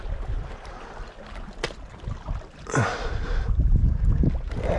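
Wind buffeting the microphone as a low rumble that gets heavier in the second half, with a single sharp click about two seconds in and two short rushes of noise.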